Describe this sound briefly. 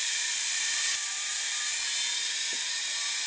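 LS-109 Gyro 3.5-channel RC toy helicopter flying, its small electric motors and spinning rotors giving a steady high-pitched whine that rises and falls a little in pitch now and then.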